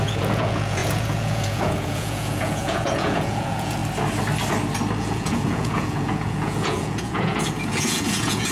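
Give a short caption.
Excavator's diesel engine running under load with clanking, a steady low hum under mechanical noise.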